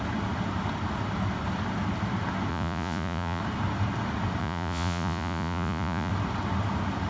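Saucepan of water at a full boil on the hob with spaghetti in it: a steady rumbling hiss with a low hum under it, and a brief scrape of the wooden spatula against the pasta about four and a half seconds in.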